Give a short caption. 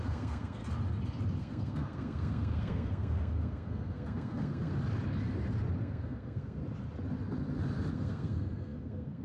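Loaded intermodal container well cars of a freight train rolling past at close range: a steady, loud rumble of steel wheels on the rails.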